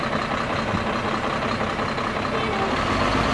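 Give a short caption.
SamTrans transit bus running steadily at the curb.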